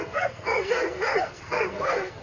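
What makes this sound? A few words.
dog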